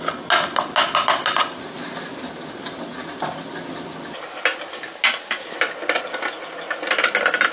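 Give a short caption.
A spatula stirs and scrapes toasted rice and wild asparagus in a nonstick pan, in two spells of quick clicks.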